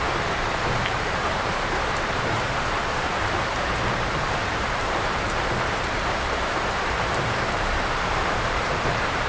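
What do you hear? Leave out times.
Steady rain, an even hiss with no let-up, heard from under the eaves of an old wooden monastery.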